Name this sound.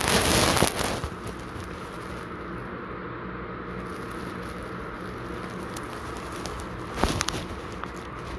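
hum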